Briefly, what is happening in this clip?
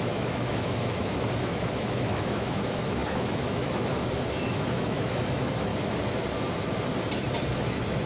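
Steady running noise of an Indian Railways electric locomotive under way, heard inside its cab: a constant rumble of wheels on rail and machinery with a low hum.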